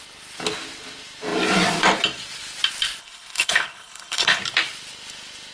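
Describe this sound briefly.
A small screwdriver clicking and scraping against the metal outlet of a Saxonette auxiliary-motor exhaust, picking out the broken remains of its old, crushed sealing ring. The clicks are irregular.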